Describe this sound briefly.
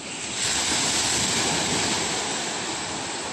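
Sea waves breaking and washing up the shore in slow surges.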